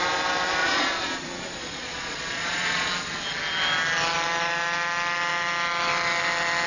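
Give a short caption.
Multirotor drone's electric motors and propellers buzzing in flight, a steady high whine.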